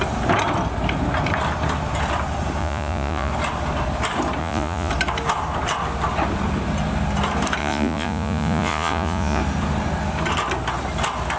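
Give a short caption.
Volvo EC210BLC excavator's diesel engine running steadily under working load, with a steady whine above it and frequent short clanks and knocks as it digs.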